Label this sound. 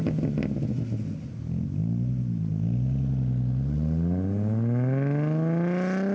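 car exhaust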